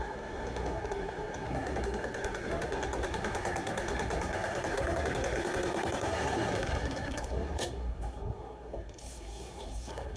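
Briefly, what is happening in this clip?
Lambretta J50's 50cc two-stroke engine being ridden up close.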